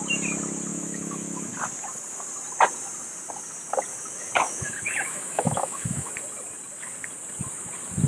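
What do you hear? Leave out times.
Insects buzzing steadily at a high pitch.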